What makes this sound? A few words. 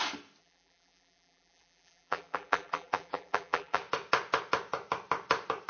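coffee grinder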